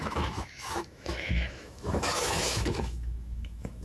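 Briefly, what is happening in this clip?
A plush toy being pulled out of a cardboard box: its fabric and the cardboard rub and scrape in irregular bursts.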